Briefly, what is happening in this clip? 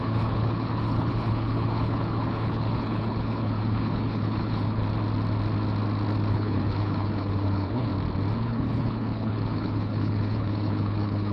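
Suzuki Hayabusa inline-four motorcycle engine running at a steady cruise under rushing wind noise.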